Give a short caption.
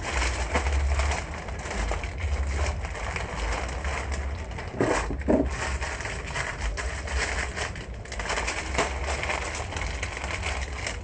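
Plastic-wrapped goods rustling and crinkling as they are handled and stacked on shelves, with a few louder crackles, over a steady background hiss and low hum.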